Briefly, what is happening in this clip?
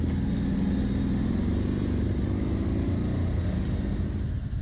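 Kawasaki KVF 750 Brute Force ATV's V-twin engine running under way on a muddy trail, its engine speed rising and falling with the throttle.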